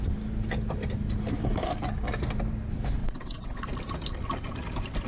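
Scattered clicks and knocks over a low steady hum, then, after a sharp click about two and a half seconds in, a Black+Decker drip coffee maker brewing with a faint gurgle of water.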